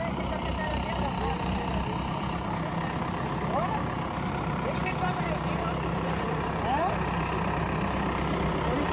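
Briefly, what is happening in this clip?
Diesel tractor engines of a Sonalika 750 and a New Holland 3630 running steadily at low revs, with faint voices of onlookers over them.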